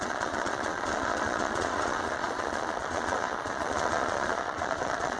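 Mascletà firecrackers going off in a dense, rapid, unbroken crackle of sharp reports.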